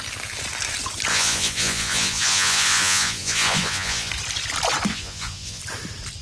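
Water from a garden hose running into a plastic bucket, splashing and trickling steadily, a little louder in the middle.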